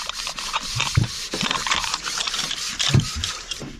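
Irregular knocks and scraping, with the loudest knocks about a second in and about three seconds in.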